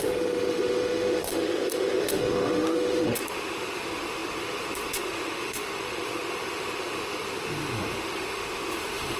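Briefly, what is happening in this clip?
Stick welder run from a portable battery power station, striking an arc on steel rebar: a steady hum with sharp crackles and pops from the arc.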